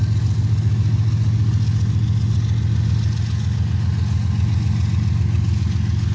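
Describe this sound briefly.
Union Pacific diesel locomotives of a coal train passing close by.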